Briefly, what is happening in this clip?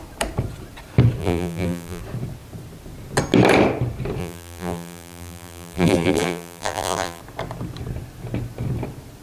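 Scattered clicks, taps and knocks of plastic and metal parts being handled as the two-prong plastic blade is taken off a cordless grass trimmer's head with a small L-shaped wrench. About four sharper knocks stand out among the lighter clicks.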